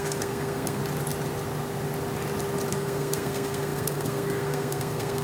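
Scattered light clicks of laptop keyboards being typed on, over a steady electrical hum.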